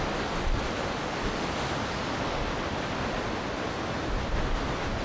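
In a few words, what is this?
surf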